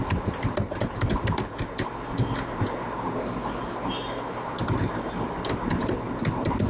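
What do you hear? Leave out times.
Computer keyboard typing.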